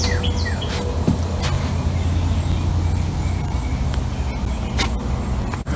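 A songbird singing a quick run of downward-slurred chirps, about three a second, that stops about half a second in, over a steady low outdoor rumble. A few faint clicks follow near the end.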